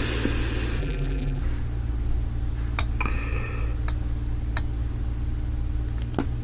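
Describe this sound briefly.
Close-miked handling of a plastic syringe filled with red slime being worked into clear nano tape.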